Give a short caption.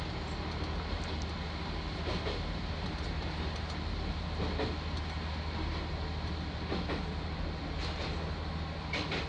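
Isumi 350 diesel railcar under way, heard from on board: a steady low diesel engine drone with wheel-on-rail rumble, and the wheels knocking over rail joints at irregular intervals.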